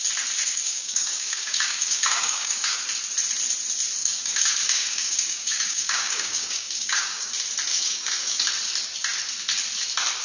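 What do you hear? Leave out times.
Water left running from a wall-mounted shower head, a thin stream splashing steadily onto a tiled shower floor.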